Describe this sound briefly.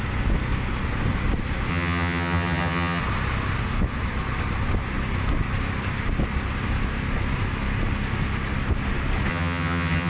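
Auto-rickshaw's engine running steadily with road and wind noise, heard from inside the open cabin while it drives.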